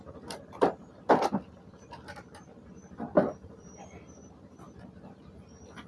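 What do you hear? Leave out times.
A few knocks and thumps from people working around moored wooden fishing boats, over a steady low hum.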